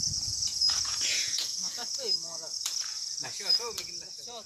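Insects chirring steadily at a high pitch, with a few sharp clicks and some short pitched calls in the second half.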